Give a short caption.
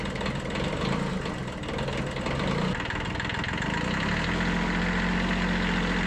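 An orange compact tractor's engine starts up and runs while the tractor pushes a pickup truck.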